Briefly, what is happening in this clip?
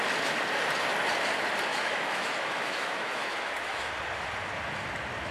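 Direct Rail Services Class 37 diesel locomotives, with English Electric engines, running past at close range with a train of flask wagons. The engine and rolling noise is steady.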